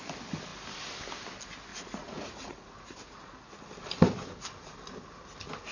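Soft scattered rustles and small clicks of a Shiba Inu mother and her young puppies shifting on the blanket of their pen, with one sharp knock a little under four and a half seconds in.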